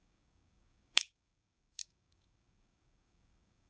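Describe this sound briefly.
Roasted chestnut shell cracked and peeled by fingers.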